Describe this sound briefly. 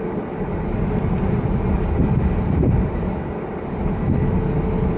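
A car driving slowly, heard from inside: steady engine and tyre rumble with a constant low hum.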